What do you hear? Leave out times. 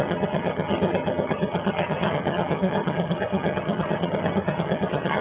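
Fairmont M-19 railroad motorcar's single-cylinder two-stroke engine running steadily while the car rolls along the track, a fast, even putt-putt of exhaust beats.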